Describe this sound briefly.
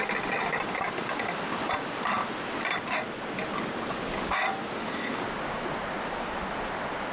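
Mountain valley stream running steadily, an even rush of water. Two clusters of short, sharp sounds break in over it.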